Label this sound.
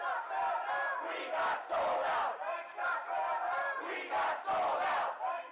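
crowd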